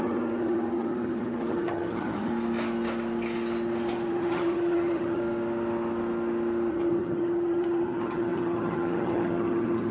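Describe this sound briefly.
Hydraulic metal scrap baler running, with a steady drone and whine from its hydraulic power unit.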